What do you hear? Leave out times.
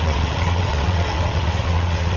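Race truck engine idling with a steady low rumble.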